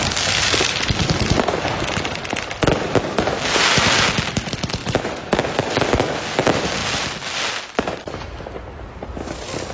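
Aerial fireworks going off: a rapid, irregular series of sharp bangs and pops mixed with crackling bursts, thinning out near the end.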